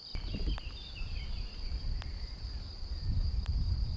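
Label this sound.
cricket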